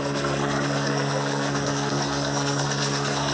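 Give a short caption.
A steady motor hum, like a pump running, over the even rush of water.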